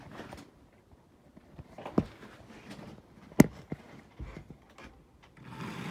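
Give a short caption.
HO-scale model diesel locomotives running on the track, their small electric motors and wheels on the rails making a steady whir. Scattered sharp clicks come first.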